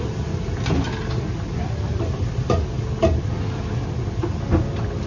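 Busy restaurant kitchen: a steady low rumble from the range hood and wok burners, with a few sharp clinks and knocks of a metal utensil against a wok and dishes, the loudest about two and a half seconds in.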